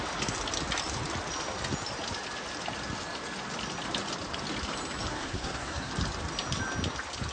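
Wind rushing through tall conifer trees: a steady hiss with many small scattered ticks.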